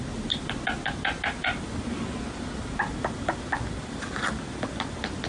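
Pet parrot making a quick run of about six sharp clicks about half a second in, followed by scattered softer clicks and chirps.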